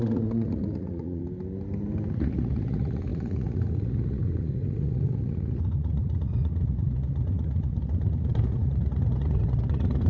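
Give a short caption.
Several motorcycles ride past one after another as they pull away.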